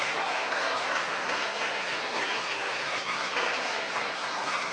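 Crowd applauding steadily: many hands clapping together.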